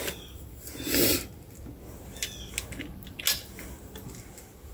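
9mm rounds being thumbed one at a time into a PTR 9CT's MP5-pattern magazine, making sharp metallic clicks. A few light clicks come past the middle, then one loud snap about three and a half seconds in.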